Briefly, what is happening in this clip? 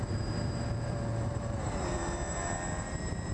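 A radio-controlled model plane's motor and propeller drone steadily over heavy wind rush, with a thin high whine on top.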